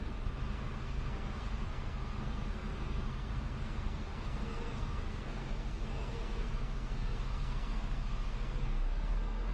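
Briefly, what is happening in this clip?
Mercedes-Benz Actros MP4 truck's diesel engine running steadily, a low even hum heard from inside the cab.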